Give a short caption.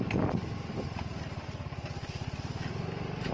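Small motorcycle engine running at low speed with a steady, rapid putter as the bike rolls slowly over rough ground.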